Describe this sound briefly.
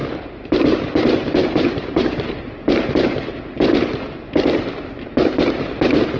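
Aerial fireworks display.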